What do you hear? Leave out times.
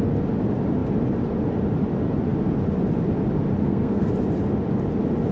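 Airliner cabin noise in cruise flight: the engines and the air rushing past the fuselage make a steady, low-pitched drone that holds level throughout.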